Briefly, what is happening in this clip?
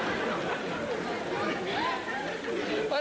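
Studio audience laughing together, a dense mass of many voices, with a man's hearty laughter among them.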